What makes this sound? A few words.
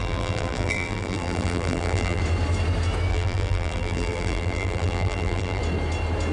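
locomotive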